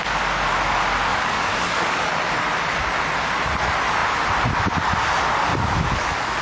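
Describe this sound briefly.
Steady outdoor background hiss, with a few faint clicks scattered through it.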